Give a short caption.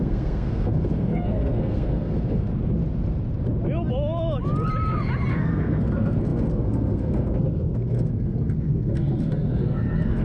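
Roller coaster train running along steel track, a steady loud rumble of its wheels mixed with wind rushing over the microphone.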